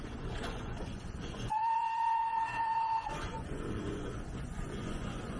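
Steam whistle of a Shay-type geared steam locomotive, blown once for about a second and a half on a single steady pitch. Before and after it there is a noisy rumble.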